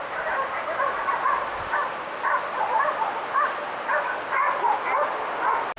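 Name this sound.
animal calls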